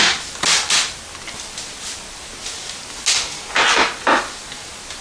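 Cables and plugs being handled and pushed into the back of a computer monitor: a series of sharp clicks and knocks, three in the first second and four more around three to four seconds in.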